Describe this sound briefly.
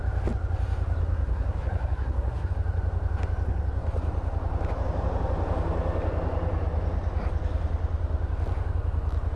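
Suzuki Gladius 650's V-twin engine running at low speed, a steady low throb.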